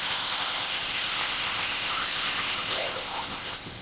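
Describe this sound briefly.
A metal spatula scrapes and taps in an iron kadai of spices frying in oil.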